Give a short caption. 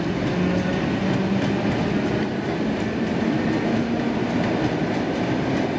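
ED4M electric multiple unit accelerating away from a station: wheel-on-rail noise with a whine that climbs slowly in pitch as it gathers speed.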